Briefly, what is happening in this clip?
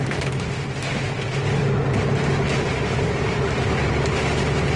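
Heavy rain beating on a car's roof and windshield, heard from inside the moving car over a steady low drone of engine and road noise.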